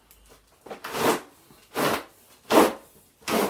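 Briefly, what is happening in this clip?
A cardboard shipping box and its plastic wrap scraping and crinkling in a quick series of short swishes as a longbow in a foam mesh sleeve is slid out of it.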